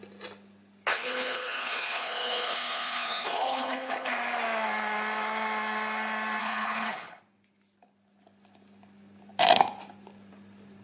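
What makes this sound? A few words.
hand blender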